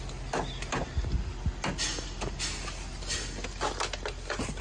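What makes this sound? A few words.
climbing into cab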